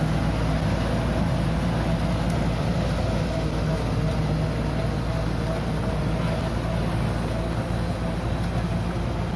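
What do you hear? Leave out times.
Hitachi Zaxis 130 amphibious excavator's diesel engine running steadily with a low hum as the machine crawls on its pontoon tracks through swamp water.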